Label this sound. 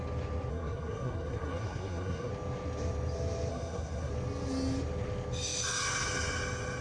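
locomotive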